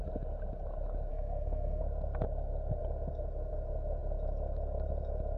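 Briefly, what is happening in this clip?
Muffled underwater sound picked up through an action camera's waterproof housing: a steady hum over a low rumble, with scattered sharp clicks.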